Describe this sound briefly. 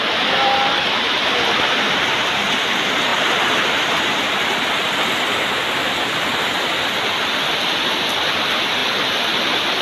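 Heavy rain pouring steadily onto banana leaves and forest foliage, a dense even hiss of falling water.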